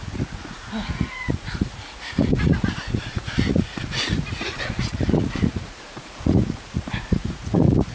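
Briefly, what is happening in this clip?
Heavy breathing and irregular footfalls of a man sprinting short shuttles on soft sand.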